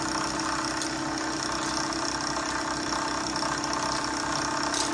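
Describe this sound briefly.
Wilesco D2 miniature oscillating-cylinder steam engine running steadily under steam, its cylinder and flywheel giving a fast, even mechanical ticking with a steady hum.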